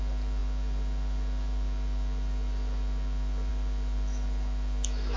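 Steady low electrical hum, like mains hum, with a few faint clicks and some rustling near the end.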